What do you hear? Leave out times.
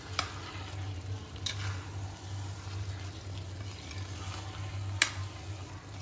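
A metal spatula stirring a thick vegetable curry in a kadhai, knocking and scraping against the pan at irregular intervals.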